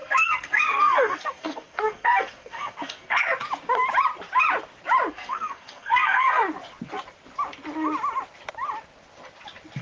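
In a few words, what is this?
puppy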